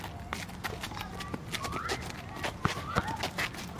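Sneakers scuffing and knocking on an asphalt court as players move around, a string of short, sharp impacts, with a few brief rising calls from the players.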